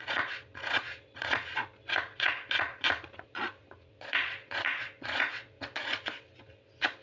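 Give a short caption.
Kitchen knife slicing shallots on a wooden cutting board.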